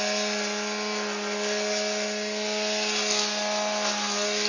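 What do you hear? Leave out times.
Corded electric string trimmer motor running with a steady whine, its pitch dipping briefly now and then as the line cuts into the grass.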